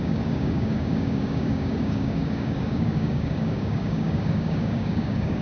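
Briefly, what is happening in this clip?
Steady low drone of an offshore vessel's engines and machinery.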